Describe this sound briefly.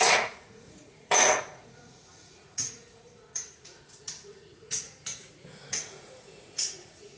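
Casino chips clacking as bets are paid and set on a craps layout.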